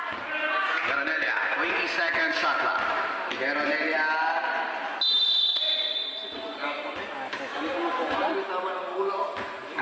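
Basketball game sounds: voices calling out and the ball bouncing on the court. About five seconds in, a referee's whistle gives one shrill blast lasting about a second.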